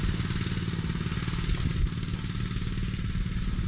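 Mini bike's 212cc single-cylinder engine running steadily, with a single short knock about two seconds in.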